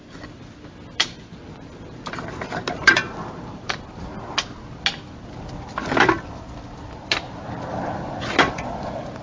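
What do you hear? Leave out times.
Split firewood being stacked onto a woodpile.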